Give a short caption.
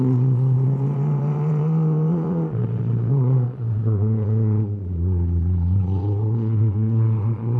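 Renault Clio Sport rally car's engine revving hard under full acceleration. The pitch climbs, falls back and climbs again several times as it shifts gears and lifts off for corners.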